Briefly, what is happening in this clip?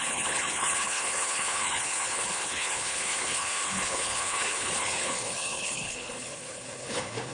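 Electric hand drill running, drilling out an aluminium rivet in a mixer-grinder motor's end housing.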